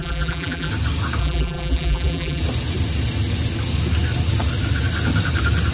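Water running steadily from a bathroom tap, with a toothbrush scrubbing teeth in quick rhythmic strokes about half a second in and again near the end.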